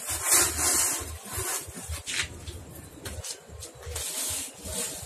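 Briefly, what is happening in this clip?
A stack of polystyrene foam sheets being handled: foam rubbing and scraping in irregular bursts.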